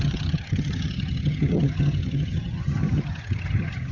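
Indistinct voices of people some way off, over a steady low rumble.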